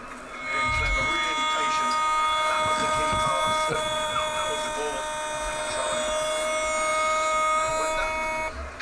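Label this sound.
buzzing tone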